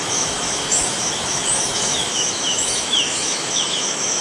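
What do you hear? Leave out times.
Rainforest insect chorus: several insects trilling steadily at high pitch, one band pulsing rapidly, with scattered short high chirps that come in clusters.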